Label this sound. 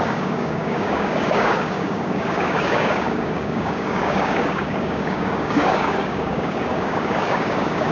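waves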